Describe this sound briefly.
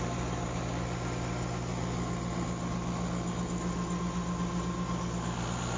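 Tractor diesel engine running steadily under load, driving a PTO-powered paddy thresher, with the thresher's machinery adding a rushing noise.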